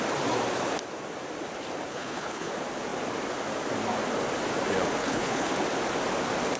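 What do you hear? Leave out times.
Rushing river water, a steady hiss, stepping abruptly louder or quieter a few times.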